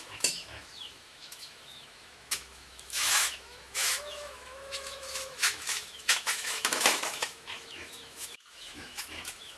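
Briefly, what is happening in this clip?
Scattered knocks and clicks.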